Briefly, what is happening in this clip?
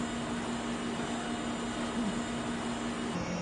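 Steady hum of an industrial sewing machine's motor idling, with no stitching.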